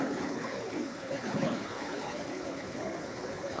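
Steady noise from the drop-tower ride as its seated carriage lifts off and climbs, with faint voices under it. A woman's voice comes in near the end.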